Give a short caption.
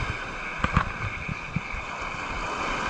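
Small sea waves washing and breaking against the shore in a steady hiss, with wind buffeting the microphone in low, uneven thumps.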